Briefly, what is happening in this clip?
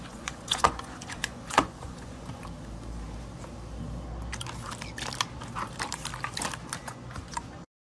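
Hands pressing and squishing slime, with many sharp little pops and crackles as trapped air bursts.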